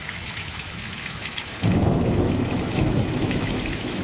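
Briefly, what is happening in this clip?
Heavy rain pouring steadily, with thunder rumbling low in waves.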